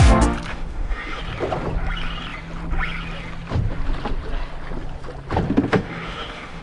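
Small water waves slapping against a small open skiff's hull with soft dull knocks every couple of seconds, over a steady low hum and some wind on the microphone.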